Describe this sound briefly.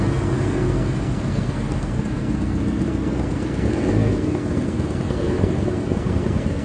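Sports car engines driving slowly past one after another.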